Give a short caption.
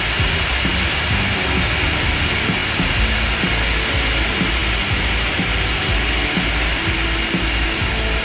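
Steam hissing steadily out of a ChefKing electric pressure cooker's release valve while its release button is held down, venting the remaining pressure so the lid can be opened.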